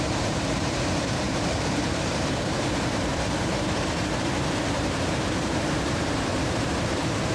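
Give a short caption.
A large waterfall in full flow: a steady, loud rush of falling water.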